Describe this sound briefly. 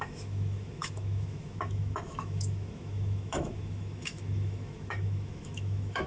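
Wooden spoon scraping and knocking in a pot of mutton stock, with scattered sharp clicks as bone-in mutton pieces are fished out onto a plate.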